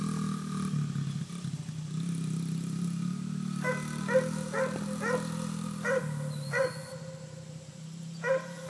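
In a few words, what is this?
dog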